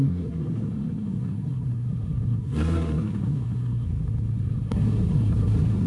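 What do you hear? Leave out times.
Porsche Boxster 987's flat-six engine starting and running on the first test after a transmission and clutch reinstall. Its speed changes several times, with a few short knocks in the first two-thirds, before it settles into a steady run. The engine is running without load because the drive axles are disconnected, so it does not stall as the clutch and gears are tried.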